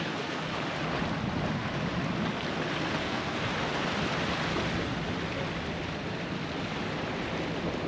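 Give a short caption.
Steady rush of small waves washing against a rocky shore, with wind on the microphone.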